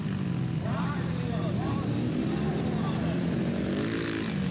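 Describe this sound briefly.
230cc dirt bike engines racing on a dirt track, the pitch rising and falling again and again as riders rev, shift gears and back off.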